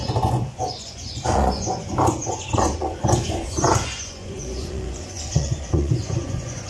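Tailor's scissors cutting through folded cloth: a run of quick, uneven snips, most of them in the first half.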